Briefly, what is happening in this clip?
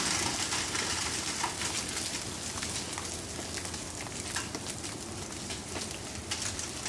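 Ice-coated trees and branches shedding ice: a steady crackling hiss with many small sharp ticks and clicks of ice pieces dropping and breaking.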